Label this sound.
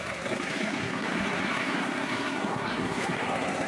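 engine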